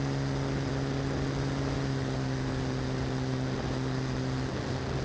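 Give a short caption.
RC model airplane's motor and propeller running, heard from a camera on board, with air rushing past.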